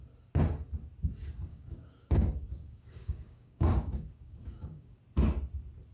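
Plastic cling film rustling as a ball of pasta dough is unwrapped by hand on a kitchen benchtop, broken by four sharp thumps about a second and a half apart.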